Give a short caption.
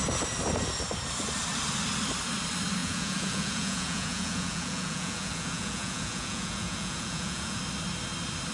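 Pilatus PC-24 business jet's twin Williams FJ44 turbofans running at taxi power as the jet taxis past and turns onto the ramp.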